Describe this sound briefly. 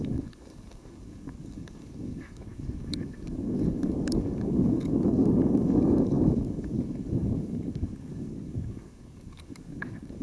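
Footsteps on leaf litter and rumbling rub and handling noise on a head-mounted camera's microphone as the wearer moves.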